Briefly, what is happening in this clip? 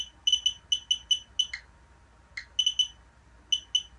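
Radex radiation detector giving short, high beeps at irregular intervals, sometimes several in quick succession, as it registers radiation from an americium-241 smoke-detector source.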